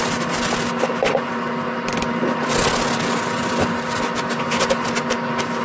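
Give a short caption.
A tissue rubbing and wiping dirt off a black leather paddock boot, with many scattered light clicks and knocks as the boot is handled and turned. A faint steady hum runs underneath.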